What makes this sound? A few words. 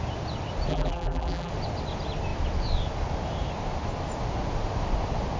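bird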